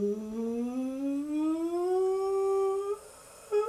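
A person humming one long note that slowly rises in pitch, breaking off about three seconds in, then two short hummed notes near the end.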